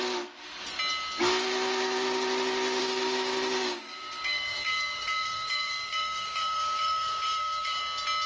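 Union Pacific No. 844's steam whistle blowing: the tail of one blast, then one long blast of about two and a half seconds with a hiss of steam. After it the locomotive's bell rings steadily, about two strikes a second.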